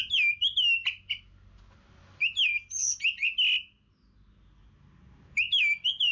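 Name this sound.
thrush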